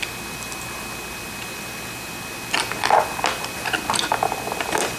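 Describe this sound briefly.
Small plastic pieces of a Pocket Lock-It Minnie Mouse playset clicking and knocking as they are handled and set onto the plastic house.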